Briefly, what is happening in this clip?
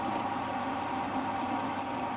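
A few clicks and knocks.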